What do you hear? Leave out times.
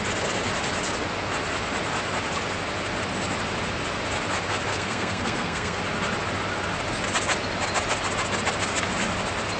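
Paintbrush scratching and dabbing oil paint onto a stretched canvas in repeated strokes.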